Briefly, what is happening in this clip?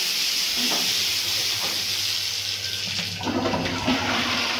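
High, steady hiss of water spraying from a hand shower.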